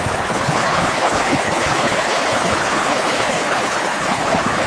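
River rapids rushing steadily, a constant even roar of white water.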